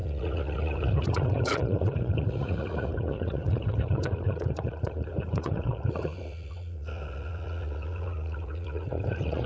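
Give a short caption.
Scuba diver breathing through a regulator underwater.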